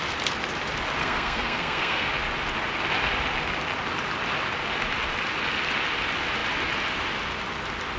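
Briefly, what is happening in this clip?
Steady rain falling, with the ticks of many individual drops heard through the hiss.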